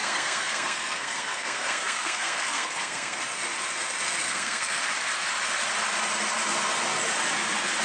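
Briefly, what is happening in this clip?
Distler battery-powered H0 tinplate toy train running on metal sectional track: a steady running noise of its small motor and wheels on the rails.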